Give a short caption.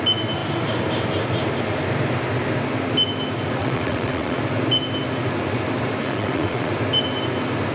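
Steady running hum of a three-axis CNC milling machine as a touch probe feels its way round the corner of an aluminium plate, with six short high beeps spread through it, each marking the probe touching the workpiece.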